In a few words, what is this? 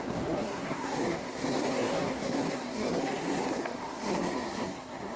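waves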